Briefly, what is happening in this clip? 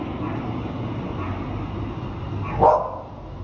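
A dog barking.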